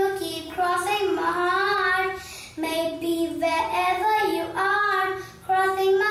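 A young girl singing solo without accompaniment, in held notes with short breaks between phrases.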